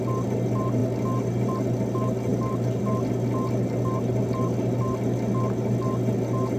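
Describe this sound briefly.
Samsung GT-C5212i keypad beeps.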